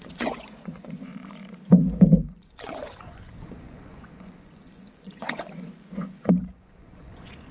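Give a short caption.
Canoe paddling on a river: paddles dipping and pulling through the water.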